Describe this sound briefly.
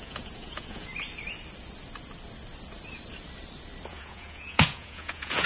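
Steady high-pitched insect chorus with faint footsteps on a forest path.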